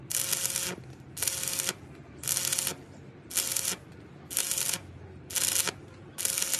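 Stick (arc) welding on a truck's broken steel chassis rail. The arc crackles in about seven short bursts, roughly one a second, with brief pauses between as the arc is struck and broken.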